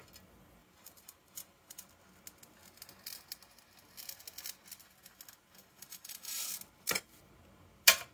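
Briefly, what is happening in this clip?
A hand-held glass cutter scoring sheet stained glass with a scratchy hiss, in a couple of short strokes, and sharp snaps and clicks as the scored pieces are broken off and set down on a plastic waffle-grid cutting surface.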